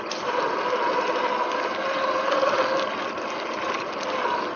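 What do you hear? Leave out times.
Sur-Ron X electric dirt bike's motor whining, its pitch climbing with speed and dropping back each time the throttle eases, several times over. Under it, a steady rush of tyre and wind noise on the dirt trail.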